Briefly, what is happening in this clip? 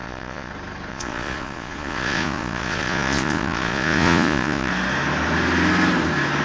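2007 Ford Ranger 3.0-litre four-cylinder turbo-diesel engine running while the vehicle stands still. It is revved up and down several times, held at about 2000 rpm for a stretch.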